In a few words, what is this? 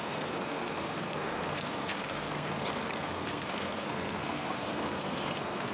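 rain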